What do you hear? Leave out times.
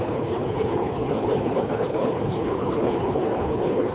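London Underground 1973 Tube Stock train heard from inside the carriage, running through a tunnel: a loud steady rumble with a droning hum and scattered clicks of the wheels over rail joints.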